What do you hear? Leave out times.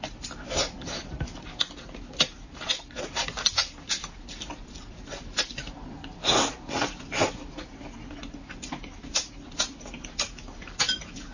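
Close-miked eating of spicy braised carp: wet lip smacks, sucking and chewing as fish flesh is picked off the bones, with many small irregular clicks and a few louder slurps.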